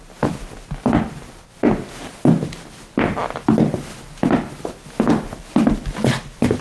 Sound effects > Human sounds and actions
footsteps, walking, hardwood01
footsteps, hardwood, walk, foley, walking